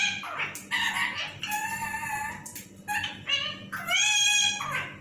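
Yellow ringneck parakeet calling: a run of loud, shrill parrot calls of different lengths, the longest at the start and again about four seconds in.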